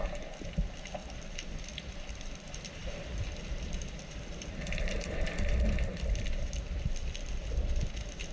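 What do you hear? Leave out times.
Muffled underwater noise heard through a waterproof camera housing.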